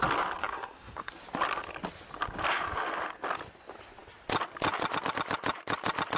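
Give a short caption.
Paintball marker fire.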